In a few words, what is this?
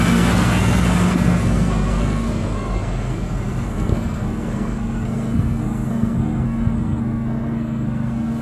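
truck engine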